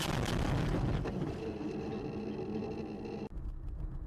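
Dashcam recording of a car crash: a loud, noisy jumble of impacts and scraping in the first second or so, then a steady droning tone for about two seconds that cuts off suddenly. Quieter road noise from the next clip follows.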